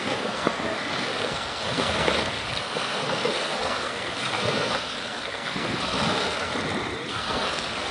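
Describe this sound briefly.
Small wind-driven waves lapping and splashing over the gravel edge of a lake, in a continuous wash.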